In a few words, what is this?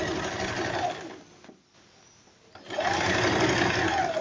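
sewing machine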